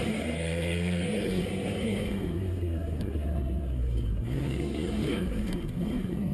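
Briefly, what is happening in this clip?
GMC Syclone's turbocharged V6, heard from inside the cab on an autocross run.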